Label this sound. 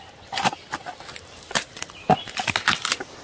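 chopping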